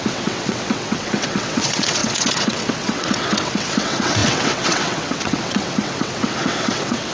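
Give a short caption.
Birch sap dripping steadily from a metal tap spout into a plastic bottle.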